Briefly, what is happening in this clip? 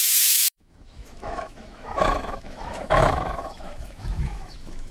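A run of animal sounds. First come a few short chirping calls.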